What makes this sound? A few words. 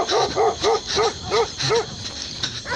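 dog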